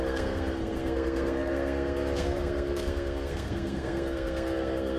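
Kawasaki Ninja 250 FI parallel-twin engine running under way, heard from the rider's seat, with heavy wind noise on the microphone. The engine note climbs slightly, drops out briefly about three and a half seconds in, then steadies again.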